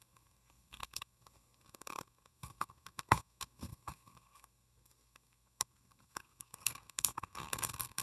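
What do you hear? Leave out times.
Hands working a small doll loose from its plastic packaging.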